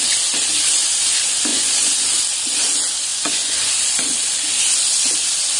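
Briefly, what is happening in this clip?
Sliced button mushrooms sizzling as they sauté in a metal pot, with a wooden spatula scraping and stirring through them against the pot. They are being fried until they turn dark, the stage at which they are fully cooked.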